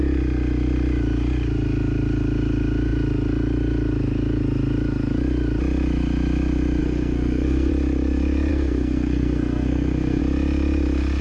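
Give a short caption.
Motorcycle engine running steadily during an off-road ride.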